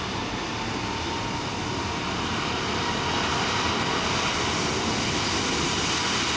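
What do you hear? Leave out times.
Boeing 777-300ER's GE90 turbofans at takeoff thrust.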